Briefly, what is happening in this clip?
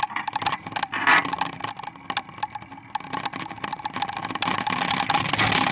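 Mountain bike with a Springer dog-running attachment rolling along pavement, its metal clips and harness hardware rattling and clinking unevenly as the dogs pull alongside.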